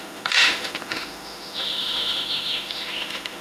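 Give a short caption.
Lego plastic clicking and knocking as a brick-built pistol and its magazine are handled.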